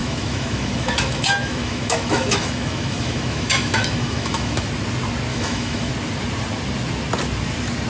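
Stainless steel bowl and hotel pan clinking and ringing briefly as they are handled and set down: a cluster of clinks about one and a half to two and a half seconds in, two more about three and a half seconds in and one near the end. A steady low background hum lies underneath.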